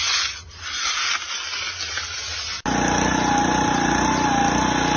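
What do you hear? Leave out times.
A steel hand edger scraping along the edge of wet concrete, a gritty scraping with a few small ticks.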